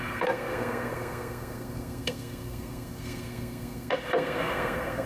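Factory machinery humming steadily, with a hiss that fades early and swells again near the end. A few sharp metallic clanks ring out: one loud clank about half a second in, a faint one near two seconds, and two loud ones in quick succession just after four seconds.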